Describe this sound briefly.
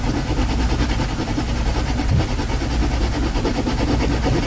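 Pencil shading on paper: rapid back-and-forth strokes of the lead rubbing across the sheet.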